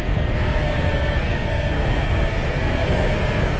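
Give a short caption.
Honda PCX 150 scooter's single-cylinder engine running at cruising speed under heavy wind rumble on the helmet-camera microphone. It stays steady throughout.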